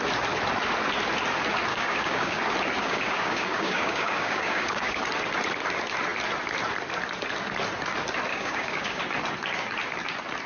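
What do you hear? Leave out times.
Audience applauding.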